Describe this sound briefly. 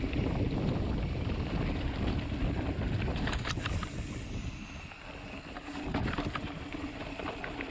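Wind rushing over the microphone as a mountain bike rolls down a dirt singletrack, with tyre noise and a few clicks and knocks from the bike.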